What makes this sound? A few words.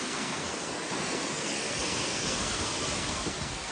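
surf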